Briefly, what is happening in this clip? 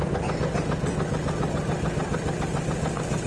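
A motor vehicle's engine idling steadily, with a rapid, even pulsing beat.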